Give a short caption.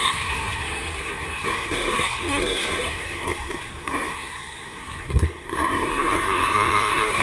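1978 Husqvarna CR390's single-cylinder two-stroke engine under race load, revving up and dropping back again and again. A few short low thumps come through along the way.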